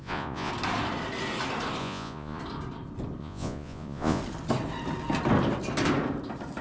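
Steel stock trailer gate rattling and clanging as it swings open, then a bull's hooves knocking on the trailer floor as it steps out, with several loud knocks near the middle.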